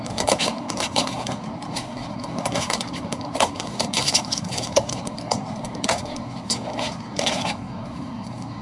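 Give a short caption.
Snap fasteners clicking shut and the stiff panels of a folding photo lightbox being handled and flexed: irregular sharp clicks and light knocks, over a steady low hum.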